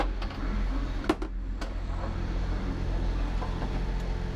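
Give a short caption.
Diesel train's engine idling at a platform, a steady low hum.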